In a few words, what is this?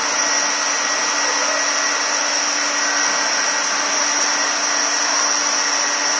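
electric appliance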